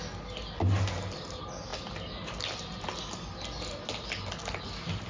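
Hands working water into a soft, wet sfenj dough in a bowl: faint sticky squishes and small clicks, with one dull thump about a second in.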